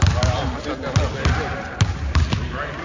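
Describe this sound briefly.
Basketballs bouncing on a hardwood gym floor as players dribble.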